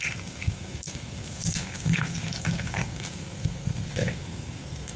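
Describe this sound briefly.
Plastic spoon stirring a thick, sticky paste in a small glass bowl: faint, irregular clicks, scrapes and squelches of the spoon against the glass.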